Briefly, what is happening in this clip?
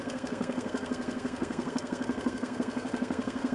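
Home sewing machine running fast for free-motion embroidery: a steady motor hum with a rapid needle rhythm.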